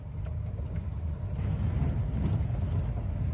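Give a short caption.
Jeep running along a road, heard from inside the cabin: a steady low engine and road rumble.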